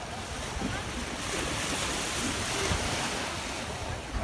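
Small waves washing on a shingly shore, mixed with wind on the microphone, the hiss swelling for a couple of seconds about one and a half seconds in, with faint distant voices.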